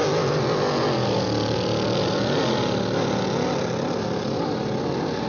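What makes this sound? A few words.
hydroplane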